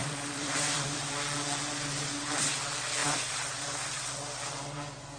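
Pressure washer running, its wand blasting a high-pressure water jet into loose soil to tear out weeds: a steady motor hum under a loud hissing spray, with a few short louder flares as the jet digs into the dirt.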